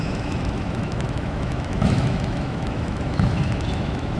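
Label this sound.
volleyball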